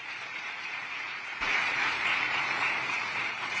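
Audience applauding, the clapping growing louder about one and a half seconds in.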